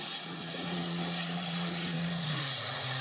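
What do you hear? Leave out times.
Cummins 12-valve inline-six diesel in a pickup held at high revs during a burnout, with the rear tyres spinning on the pavement.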